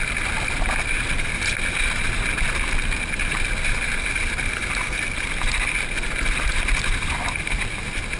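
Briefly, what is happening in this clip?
Mountain bike rolling down a loose, rocky gravel trail: a steady rush of tyre and ride noise with scattered knocks and rattles from the bike going over stones.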